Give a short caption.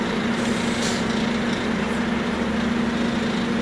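Heavy-haul diesel engine running steadily, a constant hum and rumble.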